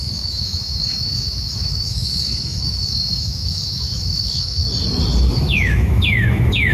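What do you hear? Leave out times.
Outdoor nature ambience.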